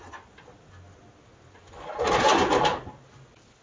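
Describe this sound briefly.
Rusty pressed-steel toy semi scraping and rattling as its trailer is unhooked from the tractor and lifted off. The sound comes in two bursts.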